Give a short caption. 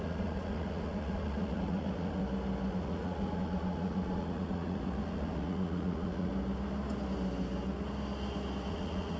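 ASV PT-70 compact track loader's diesel engine running steadily with a constant hum.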